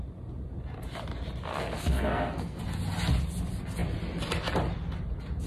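Paper pages of a large hardcover picture book rustling and sliding as they are turned and smoothed flat, with a few light knocks as the book is handled on a wooden table.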